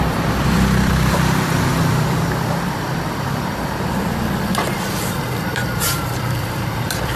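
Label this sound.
ladle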